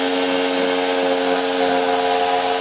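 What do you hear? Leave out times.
Handheld Black+Decker electric jigsaw cutting a curve through an OSB sheet, its motor and blade running at a steady pitch.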